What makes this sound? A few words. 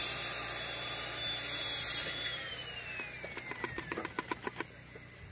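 pouring perlite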